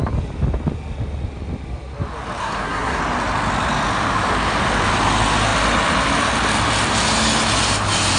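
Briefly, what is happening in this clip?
Wind buffeting the microphone on a moving motorcycle.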